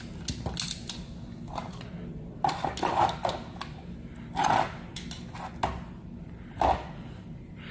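Handling noise from wiring work: wires rustling and plastic parts clicking, with a few louder knocks as a plastic LED driver box is pressed into and moved about the plastic junction box on the back of the mirror.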